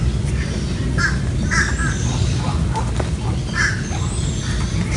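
Several short bird calls in an aviary: one a little over a second in, another near two seconds and a third near four seconds, with fainter high chirps between, over a low steady rumble.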